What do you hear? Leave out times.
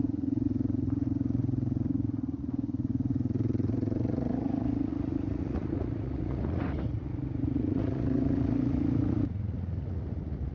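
Kawasaki KLR650's single-cylinder four-stroke engine running under way, with a steady tone whose pitch shifts a few times as the throttle changes. Occasional short knocks and clatter are heard over it.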